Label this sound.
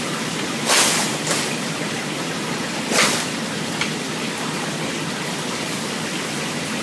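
chopping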